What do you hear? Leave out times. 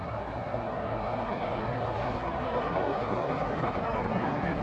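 Container freight train running through.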